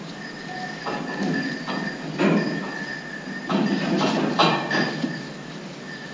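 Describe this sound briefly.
Metal wire fastening on a sheep-pen gate being worked loose with gloved hands: soft clinking and rattling.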